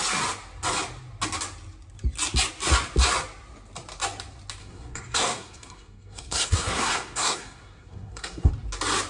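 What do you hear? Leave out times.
Handling noise from goods being packed or unpacked: a run of rustling and scraping bursts with knocks.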